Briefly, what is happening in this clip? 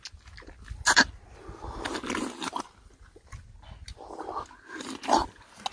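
Irregular crunching and crackling as a fruit's fibrous husk is pried and broken open by hand.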